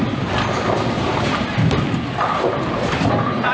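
Bowling alley din: bowling balls rolling down the wooden lanes and sharp clacks of balls and pins over crowd chatter. The loudest crack comes just after the start, and another about one and a half seconds in.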